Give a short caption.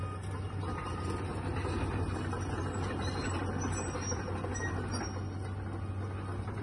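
Cat 320CL hydraulic excavator's six-cylinder diesel engine running steadily at working speed, with hydraulic whine and metallic noise from the steel tracks as the machine swings and moves.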